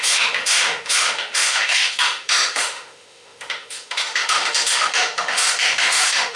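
Socket wrench ratcheting as nuts are run down onto steel carriage bolts: quick repeated clicking strokes, about three or four a second, stopping briefly about two and a half seconds in before resuming.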